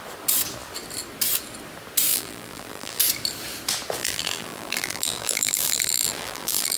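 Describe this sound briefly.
Aerosol can of caliper paint spraying in short bursts.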